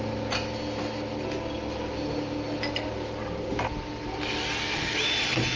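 Electric drill boring a hole through a wooden door, running for about a second and a half near the end after a few sharp clicks.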